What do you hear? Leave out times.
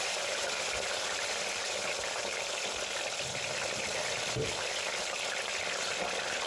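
Whole tilapia frying in hot oil in a frying pan: a loud, steady sizzle.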